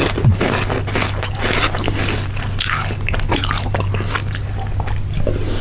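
Potato chips being crunched and chewed close to the microphone, a run of crisp crackling crunches with the sharpest about two and a half to three and a half seconds in.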